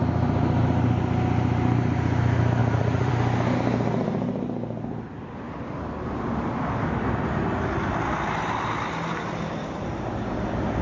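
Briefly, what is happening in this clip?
Heavy diesel trucks and cars passing on a town road: engines running and tyre noise.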